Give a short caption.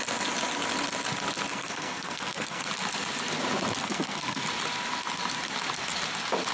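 An HO scale model freight train rolling past, its cars' wheels making a dense, rapid clatter of clicks on the track, with a thin steady whine.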